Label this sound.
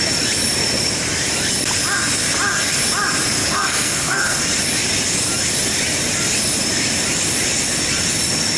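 crow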